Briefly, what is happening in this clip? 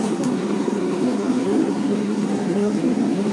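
Steady electrical hum of endoscopy equipment running.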